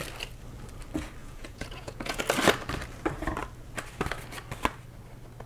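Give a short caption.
Plastic blister packaging of an SD card being pried, torn and crinkled open by hand, with scattered sharp clicks and snaps.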